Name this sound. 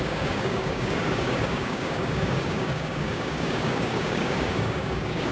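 rain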